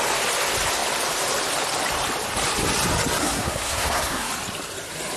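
Steady outdoor rushing noise with irregular low rumbles, swelling about three seconds in and easing off near the end.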